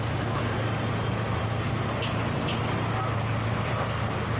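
Steady low mechanical hum, like a motor running nearby, with a couple of faint light clicks about halfway through as small metal distributor parts are handled.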